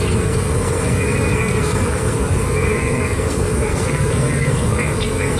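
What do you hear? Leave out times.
A colony of honey bees buzzing in a steady hum around an opened hive.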